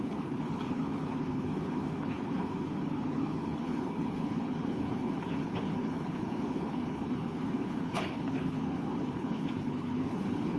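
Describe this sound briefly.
JCB 3DX backhoe loader's diesel engine running steadily at work.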